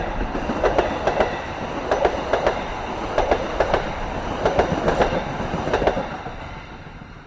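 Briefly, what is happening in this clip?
Level-crossing warning bell ringing its alternating two-note chime while a passenger train's rumble grows.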